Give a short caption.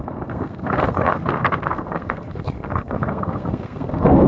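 Wind buffeting a phone microphone in gusts.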